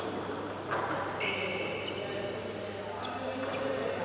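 Table tennis ball clicks in a reverberant hall, one about a second in and another just past three seconds, with short high steady tones, over faint background voices.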